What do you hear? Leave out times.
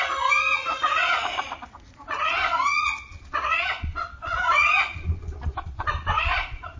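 A flock of Ayam Cemani chickens clucking almost without pause, many short calls overlapping.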